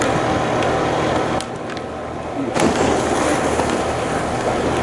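Slalom skis scraping and carving over hard-packed snow as a racer turns through the gates, with a few sharp clicks. The scraping drops off briefly and comes back suddenly louder about three seconds in.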